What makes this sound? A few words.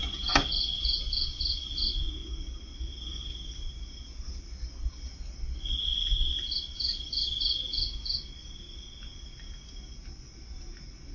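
insect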